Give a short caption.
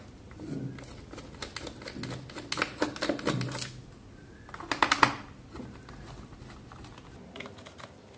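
Small screws being backed out of a plastic Bluetooth speaker housing with a precision screwdriver: irregular clicks and quick runs of ticking from the driver in the screw heads and the handling of the plastic case, with a few louder knocks.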